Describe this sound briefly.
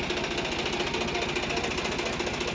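Swaraj 744 FE tractor's three-cylinder diesel engine idling steadily.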